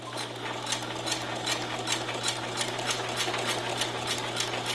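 Domestic electric sewing machine running steadily while stitching a seam. The motor hums under a rapid, even ticking of the needle.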